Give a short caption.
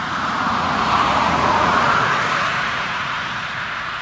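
BMW E60 545i with an AC Schnitzer performance exhaust driving past on the road.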